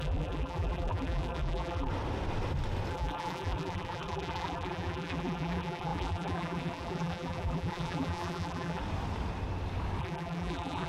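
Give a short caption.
Steady low drone of large ships' engines across the water, over harbour background noise.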